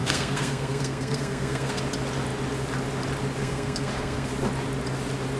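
Silicone spatula stirring thick tomato sauce through shredded cabbage and diced ham in a stainless steel bowl, making wet squishing and scraping noises with short clicks now and then. A steady machine hum runs underneath.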